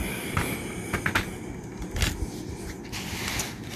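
Plastic CD jewel case being handled and opened: four short, sharp plastic clicks in the first two and a half seconds, over faint handling noise.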